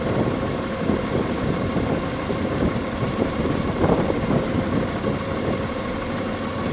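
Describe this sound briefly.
Motorcycle engine idling steadily while the bike stands still.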